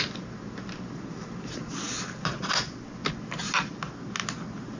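Scattered light clicks and taps of small hand tools: a bit taken from a precision screwdriver kit, then the driver set against the laptop's metal bottom cover, with a brief rustle about two seconds in and the sharpest click a little later.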